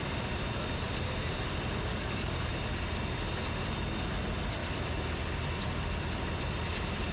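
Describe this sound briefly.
Light single-engine aircraft's piston engine and propeller running steadily, heard from inside the cockpit with a strong rush of air noise.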